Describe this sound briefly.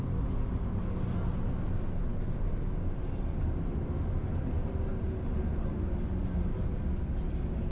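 City bus engine and road noise heard from inside the moving bus: a steady low drone whose engine note rises and falls a few times as the bus speeds up and slows.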